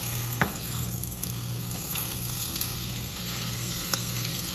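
An egg omelette sizzling softly in a ceramic-coated nonstick frying pan, with a couple of light clicks of the spatula against the pan as it is worked under the omelette and turned over, one about half a second in and one near the end.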